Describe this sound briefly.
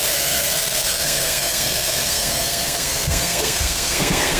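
Liquid nitrogen boiling off in copper LN2 pots at full pot, a steady hiss.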